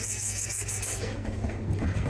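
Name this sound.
human hissing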